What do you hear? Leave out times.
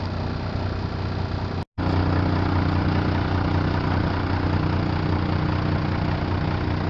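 Fire truck's Cummins 6CTA8.3 six-cylinder turbo diesel running steadily, with a strong hiss over the engine hum.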